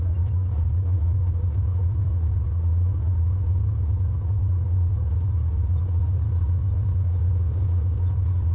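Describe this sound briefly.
Tractor engine running steadily under load while pulling a square baler, heard from inside the cab as a deep, even hum that does not change.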